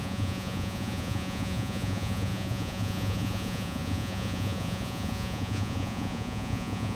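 Farm tractor's diesel engine running steadily as the tractor is driven, heard from the driver's seat: an even, low drone, with a slightly higher hum growing stronger about five and a half seconds in.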